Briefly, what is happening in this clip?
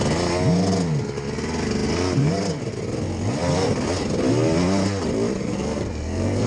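Trials motorcycle's single-cylinder engine revving up and down in repeated throttle blips as it climbs over loose rock.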